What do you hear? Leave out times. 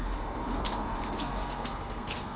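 Elevator running.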